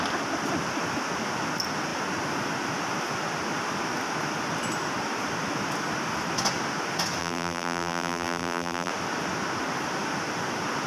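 Steady, even rushing noise, like air from a fan or blower, with three faint light clicks, the last two close together about six and a half seconds in.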